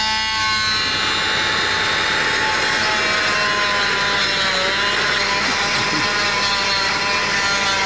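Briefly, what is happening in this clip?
Oscillating cast saw starting up.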